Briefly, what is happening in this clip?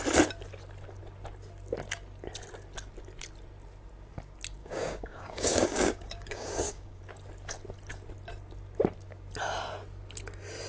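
A person slurping glass noodles in a spicy broth, with about seven long drawn-in slurps and wet chewing between them. A low steady hum runs underneath.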